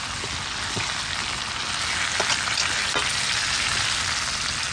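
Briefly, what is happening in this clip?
Onions frying in hot oil in a metal wok.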